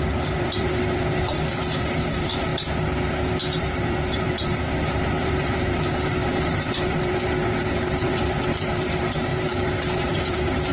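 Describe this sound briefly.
Food sizzling as it is stir-fried in a stainless steel wok, a metal spatula turning and scraping it, with frequent short clicks of the spatula against the pan.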